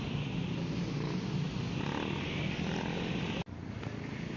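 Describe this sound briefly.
Road traffic passing close by, cars and motorcycles: a steady engine hum with tyre hiss that swells and fades as vehicles go by.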